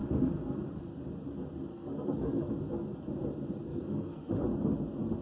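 Thunder rumbling loudly over rain, strongest at the start, with a second surge about three-quarters of the way through before it fades.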